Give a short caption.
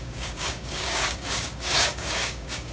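Paintbrush bristles scrubbing back and forth over a carved, textured board, a wet brush blending still-wet brown glaze into the grain.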